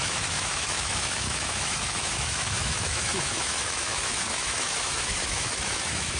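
Strong wind gusts buffeting a small tent with rain beating on its fabric, heard from inside the tent: a steady dense hiss with a low rumble underneath.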